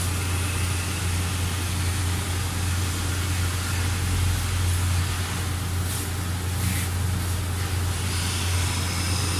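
Steady low machine hum, like a motor running, that cuts off suddenly near the end, leaving a quieter, fainter hum.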